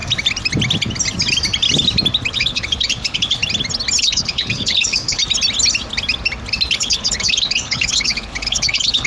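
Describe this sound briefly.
European goldfinch twittering calls (the 'tbtib' chatter): a dense, unbroken run of quick high chirps and trills.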